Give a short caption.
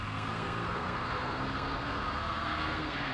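Yamaha MT-15's 155 cc single-cylinder engine under way on the road, its pitch climbing as it accelerates and dropping at gear changes.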